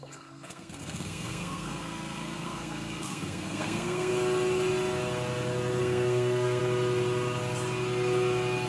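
A motor or engine drone that swells in about half a second in, rises in pitch around three and a half seconds in, then holds at a steady pitch.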